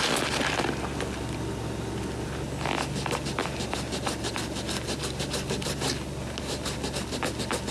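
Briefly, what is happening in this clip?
Thumb rubbing glue residue off the white leather upper of a Puma BMW Motorsport Court Guard sneaker: a run of small scratchy rubbing strokes and clicks.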